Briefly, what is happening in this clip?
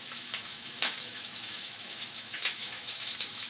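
Pork belly slices frying in butter in a non-stick pan: a steady sizzle with frequent sharp pops and crackles, the meat nearly cooked through.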